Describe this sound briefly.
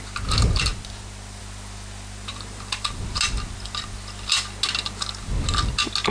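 Small hard plastic loom pieces being handled and set down: scattered light clicks and taps, with a few dull bumps from movement.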